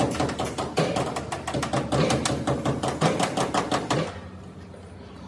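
Rapid hammering, several strikes a second, that stops suddenly about four seconds in, leaving a low steady hum.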